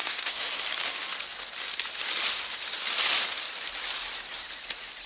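Leafy tree branches rustling as a chimpanzee pulls and bends them into its night nest, with louder swells of rustling about two and a half and three and a half seconds in.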